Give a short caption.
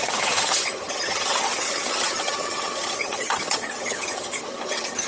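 Drawing on paper.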